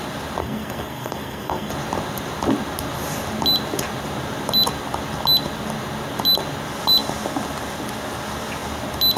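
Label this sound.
diagnostic scanner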